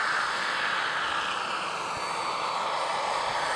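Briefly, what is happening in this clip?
Radio-controlled scale model helicopter flying low past and climbing away.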